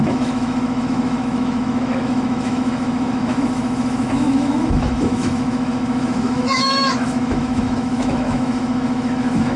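A goat bleats once, a short wavering call about seven seconds in, over a steady low hum.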